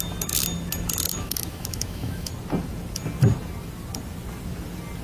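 Spinning fishing reel cranked in short clicking, rattling bursts as line is wound in, followed by a single thump about three seconds in.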